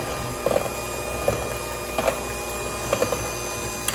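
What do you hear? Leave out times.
Electric KitchenAid hand mixer running, its beaters whirring through egg, sugar and hot milk in a stainless steel bowl, with a few knocks of the beaters against the bowl.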